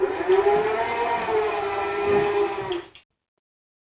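Electric motor of an ActSafe ACC battery-powered rope ascender running with a steady whine that wavers slightly in pitch, stopping suddenly about three seconds in.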